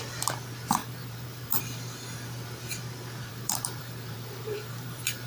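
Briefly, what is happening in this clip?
Scattered, irregular sharp clicks and crackles of a small clear plastic cup being handled by a toddler.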